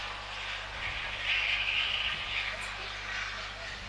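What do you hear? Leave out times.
Trackside sound during a greyhound race.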